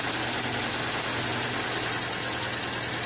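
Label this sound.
car engine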